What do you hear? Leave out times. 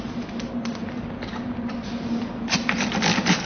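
Hands handling a carved printing block and paper on a printing press bed: scattered light clicks and rustles.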